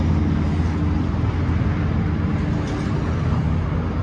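A steady low mechanical hum, with a couple of faint ticks.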